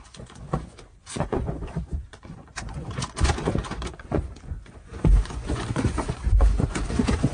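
Irregular clatter and knocks of small household items being picked up, moved and set down while tidying, with one louder knock about six and a half seconds in.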